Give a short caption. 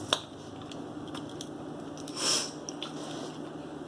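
A person eating at a table: chewing, with scattered sharp clicks and clinks of cutlery and dishes over a steady low hum.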